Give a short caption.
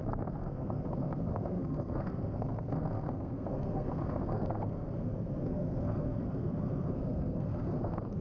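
Steady, loud rumble of a ride over a dirt trail: wind buffeting the camera's microphone and tyres rolling over rough dirt, with small irregular jolts.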